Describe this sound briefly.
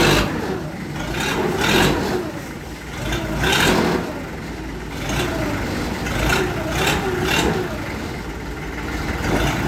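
Large forklift's engine revving up and down over and over as the machine is worked and driven during a test.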